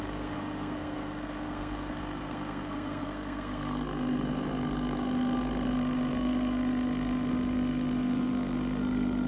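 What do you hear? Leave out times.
Krups Dolce Gusto capsule coffee machine's vibratory pump humming steadily as it pushes water through the machine to flush out scale.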